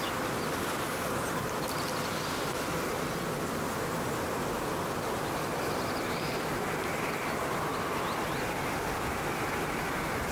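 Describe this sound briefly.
Steady outdoor ambience: an even, unbroken hiss, with a few faint higher sounds here and there.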